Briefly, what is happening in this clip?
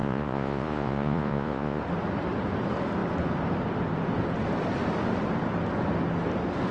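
Inland car-carrier ship's diesel engine running steadily as it passes, under the wash of choppy river water and wind on the microphone.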